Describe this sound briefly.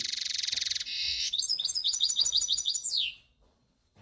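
Caged European goldfinch singing.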